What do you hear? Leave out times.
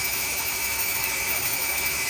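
A power tool running steadily with a hiss and a thin high whine.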